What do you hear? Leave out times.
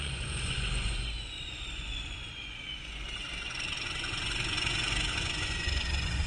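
Colas Rail Freight Class 37 diesel locomotive hauling a test train as it approaches and passes.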